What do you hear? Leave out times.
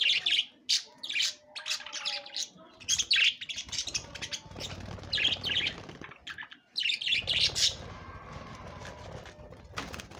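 A group of budgerigars chirping and chattering, in busy bursts with short pauses.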